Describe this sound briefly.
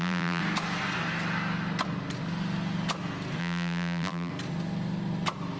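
Demurger metal-cutting band saw running: a steady machine hum with a scatter of light ticks.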